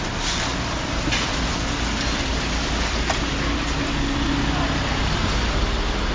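City street traffic: a steady low rumble of passing road vehicles, with a faint engine hum midway through.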